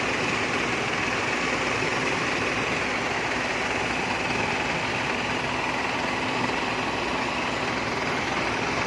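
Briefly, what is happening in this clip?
Tracked rice combine harvester running while it harvests: a steady, dense mechanical din from its engine and cutting and threshing machinery, with an even hum underneath.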